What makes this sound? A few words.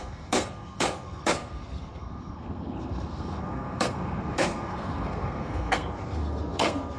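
knocking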